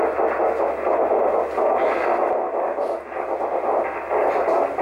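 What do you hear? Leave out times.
Morse code (CW) signal heard on a 6-metre receiver via auroral propagation: the keyed signal comes through in short, irregular on-off pulses as a rough hiss rather than a clean tone. The pure CW tone is smeared by Doppler spread as it bounces off the aurora, the typical sound of an auroral contact.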